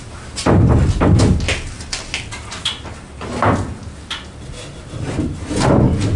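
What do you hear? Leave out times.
Wooden knocks and thumps from lumber being handled: roof trusses and boards being shifted and set against the wall framing.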